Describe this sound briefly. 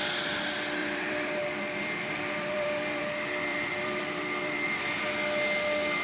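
A four-spindle CNC router with air-cooled spindles runs steadily, a whine of several steady tones over a rushing roar. A few brief, louder hissing swells come as the bit cuts through the board.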